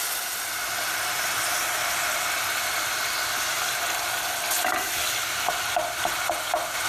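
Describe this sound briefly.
Chopped onions sizzling in hot oil in an aluminium pot.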